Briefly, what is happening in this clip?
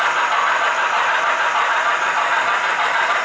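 Model trains running on a layout: a steady, even mechanical whir of motors and wheels on track, with no clear beat.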